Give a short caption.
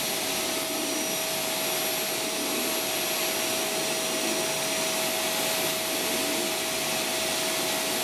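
Canister vacuum cleaner running steadily: an even rush of air with a constant motor whine.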